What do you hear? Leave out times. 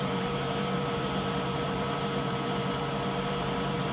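Steady machine hum: several constant droning tones over an even hiss, unchanging throughout.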